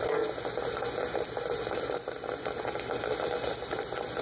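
Beignet dough deep-frying in hot oil in a wire fry basket, a steady crackling sizzle of bubbling oil. A sharp click comes about a quarter second in, with a few lighter clicks as metal tongs touch the basket.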